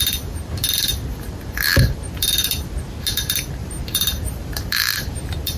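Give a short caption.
Penn Authority 2500 spinning reel's drag clicking as the spool is turned by hand.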